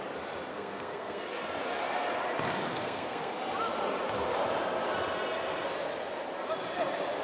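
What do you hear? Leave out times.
Futsal ball being kicked and thudding on a wooden sports-hall floor, amid indistinct shouting voices of players and spectators.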